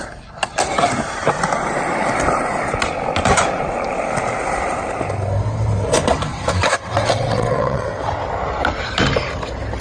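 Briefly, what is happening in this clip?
Skateboard wheels rolling on concrete, broken by many sharp clacks of the board's tail popping and the board slapping down on the ground.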